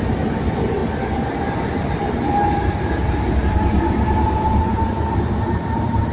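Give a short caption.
Enterprise train pulling away, hauled by its Class 201 diesel locomotive, with a steady rumble of the coaches rolling past and a faint whine that rises slightly in pitch as it gathers speed.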